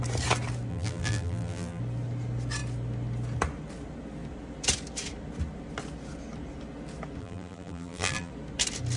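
Light clicks and taps of refrigerated biscuit dough being handled out of its can and set down on a foil-lined baking pan. A steady low hum runs underneath, stops about three and a half seconds in, and comes back near the end.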